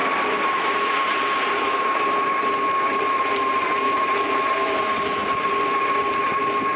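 A bicycle riding along a paved street, heard from a camera mounted on the bike: a steady rushing noise of tyres, wind and vibration, with a thin, steady high whine running through it.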